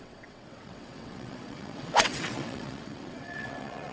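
A driver striking a golf ball off the fairway: one sharp crack about two seconds in, followed by a low murmur from the gallery that slowly swells.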